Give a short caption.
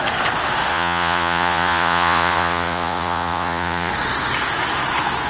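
Road traffic: a vehicle passing on wet pavement.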